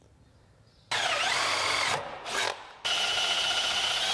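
DeWalt cordless drill motor running in bursts: a run of about a second starting a second in, a short blip, then a longer steady run at an even pitch.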